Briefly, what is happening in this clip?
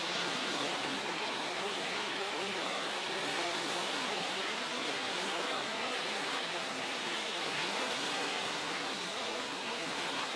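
Sea surf washing against rocky shoreline: a steady, even rush of water noise without distinct separate wave crashes.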